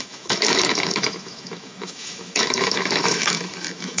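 A marble rattling and rolling inside a plastic sand-wheel toy, in two bouts of clatter about a second long each, with a sharp click at the start and a louder clack near the end.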